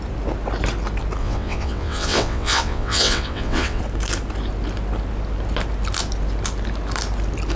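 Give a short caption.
Close-miked eating of spicy fried instant noodles and grilled chicken: chewing and biting with scattered sharp crunches and clicks.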